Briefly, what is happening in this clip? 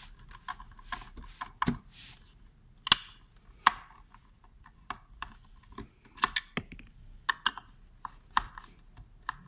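Scattered small clicks and ticks of a screwdriver backing screws out of an Acer V226HQL monitor's plastic stand, with hands shifting the plastic parts.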